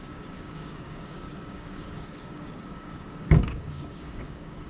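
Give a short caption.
Crickets chirping in a steady, even rhythm, with a few dull knocks as the hatchet is handled on a table.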